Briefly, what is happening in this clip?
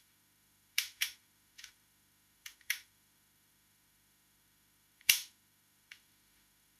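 Small plastic puzzle pieces clicking sharply against each other as they are fitted into place, about eight separate clicks.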